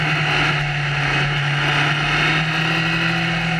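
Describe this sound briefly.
Honda CB1000R's inline-four engine heard from the rider's seat while riding, over steady wind and road rush.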